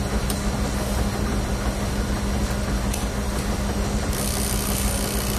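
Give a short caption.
Steady low mechanical hum of laundromat machines, with a constant drone.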